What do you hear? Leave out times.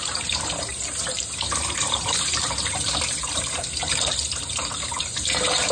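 Kitchen faucet running into a stainless steel sink, the stream splashing over a small puppy being rinsed. The flow is steady, with a few short, louder moments now and then.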